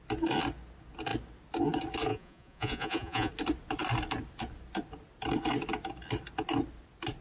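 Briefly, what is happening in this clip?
Hands handling a ball-jointed doll and its packaging.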